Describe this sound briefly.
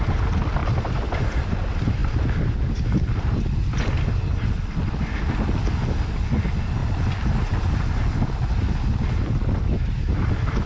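Wind buffeting an action camera's microphone while mountain biking down a dirt singletrack, a steady heavy rumble with the occasional knock and rattle from the trail.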